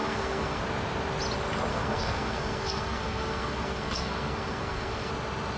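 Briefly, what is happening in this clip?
Steady hiss of a garden hose spraying water onto a demolition rubble pile, over a low steady hum.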